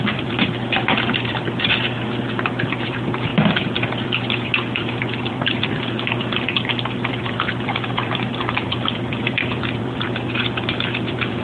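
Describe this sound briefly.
A dog eating peanut butter, licking and smacking at it on a plate: irregular small wet clicks and smacks, coming in bunches, over a faint steady hum.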